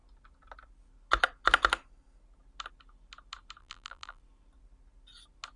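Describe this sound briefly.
Typing on a Verne custom mechanical keyboard fitted with lubed Durock Alpaca linear switches and GMK keycaps.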